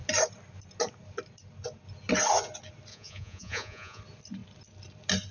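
Metal spatula scraping and knocking against a kadai as a thick mustard-paste masala is stirred and sautéed, in short scattered strokes; the loudest sound comes about two seconds in.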